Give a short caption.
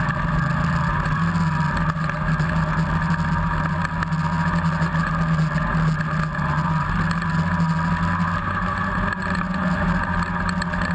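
Polaris snowmobile engine running at a steady cruise under way, heard from the rider's seat, with small rises and dips in engine speed.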